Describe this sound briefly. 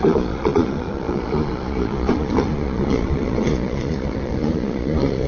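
ÖBB class 2016 'Hercules' diesel-electric locomotive passing close by, its diesel engine running steadily, with sharp clicks from the wheels over the rail joints.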